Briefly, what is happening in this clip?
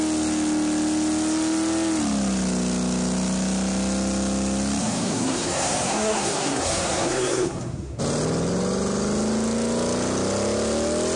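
Car engines revving and accelerating, the engine pitch rising and falling.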